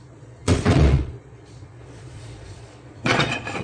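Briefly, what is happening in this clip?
Kitchen handling sounds: a couple of light knocks as onion slices are scraped off a plastic cutting board into a clay tajine.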